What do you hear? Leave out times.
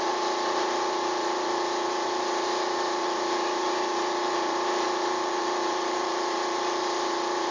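Paint spray gun hissing steadily, over a steady machine hum made of several fixed tones, with no breaks.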